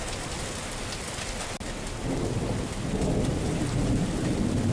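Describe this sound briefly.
Steady rain with low rolls of thunder rumbling several times.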